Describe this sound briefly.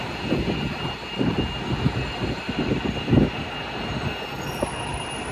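Coaster commuter train led by a Siemens Charger diesel-electric locomotive approaching and pulling in alongside the platform.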